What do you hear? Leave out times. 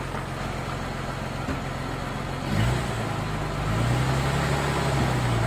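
1947 Dodge WC half-ton pickup's flathead six running as the truck rolls slowly over a gravel drive, tyres crunching on the stones.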